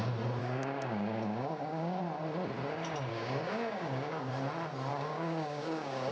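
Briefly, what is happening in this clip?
Ford Focus WRC rally car's turbocharged four-cylinder engine running hard on a gravel stage. Its pitch climbs and drops again and again as the throttle is worked.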